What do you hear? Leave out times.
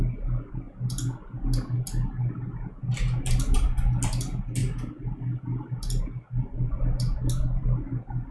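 Scattered sharp clicks from a computer mouse and keyboard.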